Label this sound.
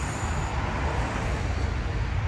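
jet aircraft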